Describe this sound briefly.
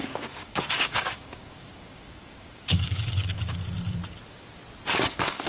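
Paper rustling and soft clicks as a manga volume is handled and its pages are turned.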